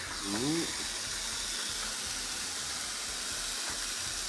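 Beef steak sizzling steadily on the hot plates of a Chefman electric panini grill press, the hiss rising slightly as the lid is lifted near the start.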